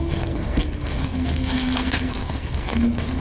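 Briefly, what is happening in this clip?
Thin black plastic bag crinkling and tearing as it is pulled open by hand, with irregular crackles and a couple of sharper rips.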